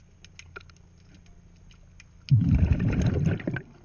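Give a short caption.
A scuba diver breathing underwater through a regulator.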